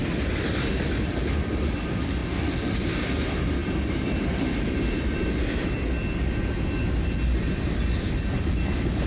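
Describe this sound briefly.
Freight cars of a long CSX train rolling past at close range. Their steel wheels make a steady heavy rumble on the rails.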